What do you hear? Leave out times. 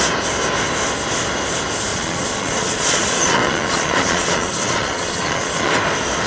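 Oxy-fuel torch flame hissing steadily and loudly as it heats a rusted cast-iron turbine housing flange to free a seized bolt.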